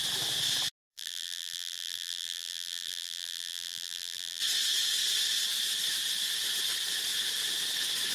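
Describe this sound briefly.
A steady chorus of insects, an unbroken high-pitched buzzing drone.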